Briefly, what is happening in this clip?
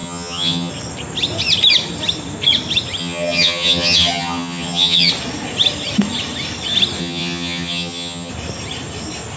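Birds chirping.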